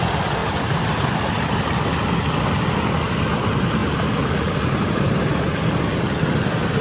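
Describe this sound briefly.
Small waterfall pouring and splashing over mossy rocks into a stream, a steady, close rush of water.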